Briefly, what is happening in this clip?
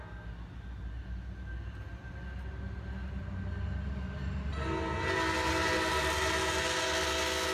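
A VRE commuter train's diesel locomotive horn sounding two short toots.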